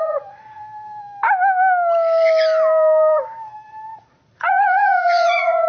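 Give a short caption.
A dog howling again and again.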